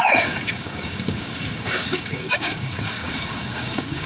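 A single short, sharp cough from someone in the crowd just after the start, followed by a few faint clicks over a hushed background.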